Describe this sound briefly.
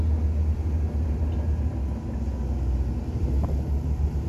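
Heavy diesel engines of a CAT 320B excavator and a Shantui DH17 bulldozer running with a deep, steady rumble.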